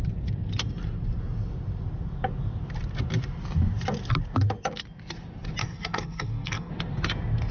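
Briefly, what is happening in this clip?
Metal hand tools clinking against hose fittings as an adjustable wrench and locking pliers work the fittings on a truck engine's air compressor.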